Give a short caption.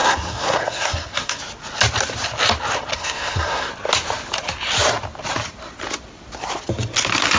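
Plastic packaging wrappers crinkling and rustling as they are handled, with many sharp clicks and light knocks.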